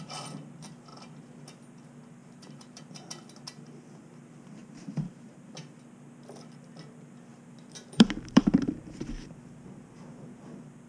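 Light metallic clicks and clinks as a hand works the nuts and fittings at the outlet of a wall-hung porcelain urinal, with a louder clatter of knocks about eight seconds in.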